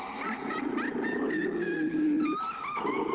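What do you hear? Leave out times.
Creature roaring and growling, rising and falling in pitch with short breaks, as a horror-film monster sound.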